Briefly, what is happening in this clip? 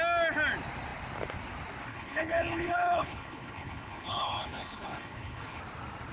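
Children's high-pitched voices shouting and calling out on an open field, in four short bursts with rising and falling pitch.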